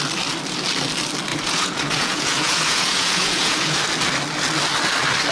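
A swarm of agitated giant honeybees buzzing thickly around, with a steady low hum under a dense crackle. The colony is defending its nest.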